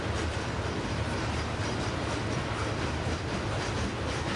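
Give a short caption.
Loaded coal hopper cars of a freight train rolling past steadily, their wheels clattering over the rail joints.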